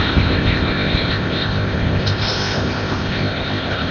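Steady low rumble of a car running slowly in line, heard from inside the cabin.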